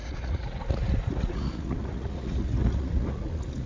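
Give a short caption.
Wind buffeting the microphone on an open fishing boat.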